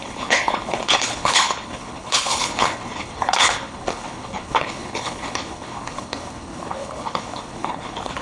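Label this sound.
plastic packaging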